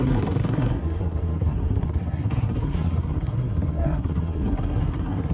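An off-road vehicle engine idling steadily close by, with an even low pulsing.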